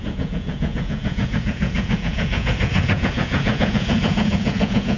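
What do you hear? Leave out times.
Preserved British steam locomotive hauling a goods train.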